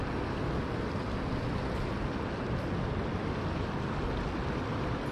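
Steady rushing of shallow river water running over rocks, an even noise with no breaks.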